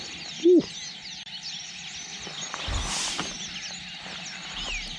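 Many small birds chirping in a dawn chorus, with a single short, loud, low-pitched sound that bends in pitch just under a second in, and a soft rush of hiss about three seconds in.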